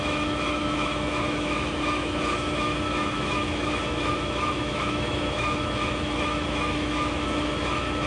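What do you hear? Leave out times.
Trane CVHF centrifugal chiller's compressor running steadily at light load: a constant whine of several held tones over a steady rush. The technician says it is trying to surge at this light load.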